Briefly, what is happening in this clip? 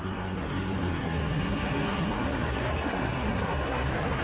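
Street traffic: a motor vehicle drives past.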